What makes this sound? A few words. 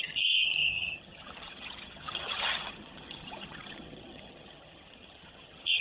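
duck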